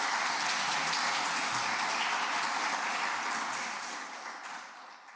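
Audience applauding, dense clapping that holds steady and then fades away over the last couple of seconds.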